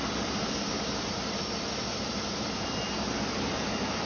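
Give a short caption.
Cummins X15 inline six-cylinder diesel engine on a test stand, running steadily.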